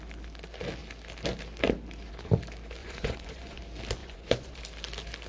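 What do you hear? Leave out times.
Parcel packaging being handled and unwrapped: irregular crinkling and rustling with scattered sharp crackles and taps.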